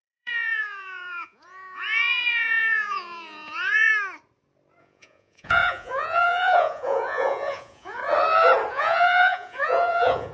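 Two cats yowling at each other in a standoff, with long wavering cries that rise and fall in pitch. About five and a half seconds in, a Siberian husky takes over with a string of repeated rising-and-falling howling whines.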